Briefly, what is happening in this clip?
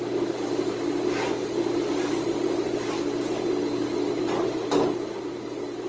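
Steady mechanical hum of a commercial door-type dishwasher running in a dishroom.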